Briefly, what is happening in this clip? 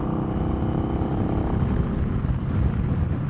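2020 Indian Scout's liquid-cooled V-twin running at a steady cruising speed, with heavy wind buffeting on the rider's microphone.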